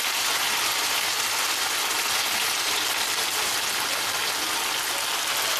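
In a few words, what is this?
frying food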